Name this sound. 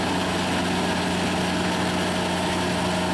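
straw blower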